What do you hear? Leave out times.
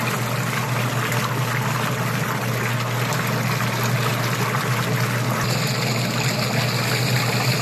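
Submersible sump pump running in a drum of water, churning and splashing as it circulates the water through PVC pipe back into the drum, with a steady electric hum underneath; the water is being mixed into sugar syrup for feeding bees.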